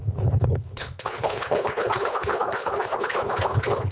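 Audience applauding, a dense patter of many hands clapping that starts about a second in and keeps going to the end.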